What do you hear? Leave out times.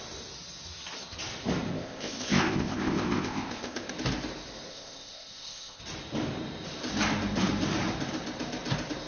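SORPAC FW-01/5k plastic bag packing machine running through its bagging cycle.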